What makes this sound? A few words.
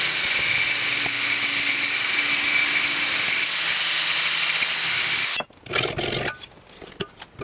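file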